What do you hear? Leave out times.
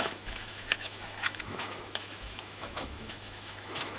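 Kitten clawing, biting and kicking at a cardboard paper towel tube: irregular scratching and scraping of claws and teeth on the cardboard.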